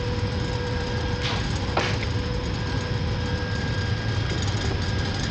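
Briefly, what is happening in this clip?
Lathe headstock speed-selector levers being shifted between gear positions, giving scattered clicks and clunks over a steady machine hum.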